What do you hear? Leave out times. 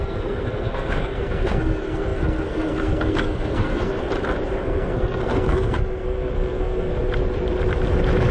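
Wind rushing over the microphone and road noise while riding a scooter through traffic.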